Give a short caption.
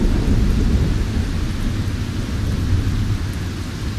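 Thunderstorm: steady rain under continuous rolling thunder.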